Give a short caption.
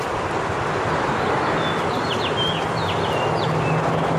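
Steady outdoor background noise.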